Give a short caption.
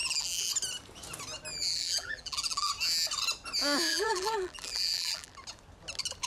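Spider monkeys squeaking and chirping in quick, high-pitched calls.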